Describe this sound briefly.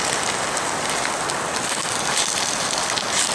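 Campfire crackling, a steady hiss with a dense run of small pops and snaps.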